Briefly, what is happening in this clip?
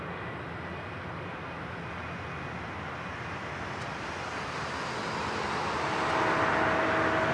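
Boeing 777-300 jet engines at taxi power, a steady rumble with whining tones that drift in pitch.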